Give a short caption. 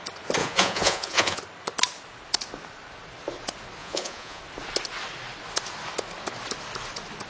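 Irregular clicks and knocks of someone moving about a room.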